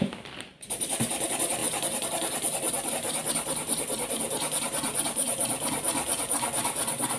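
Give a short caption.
Yellow Fonix marker scribbled rapidly back and forth on paper over a plastic board.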